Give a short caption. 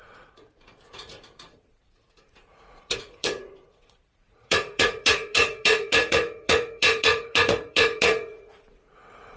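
A mallet striking the top of a black steel shelving frame, the metal ringing after every blow.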